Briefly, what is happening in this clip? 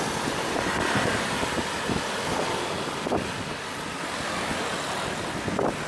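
Wind rushing over the microphone of a camera riding along a road, with traffic noise underneath and a few sharp knocks scattered through.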